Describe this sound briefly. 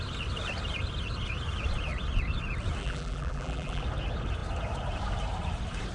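Steady low rumble of wind on the microphone.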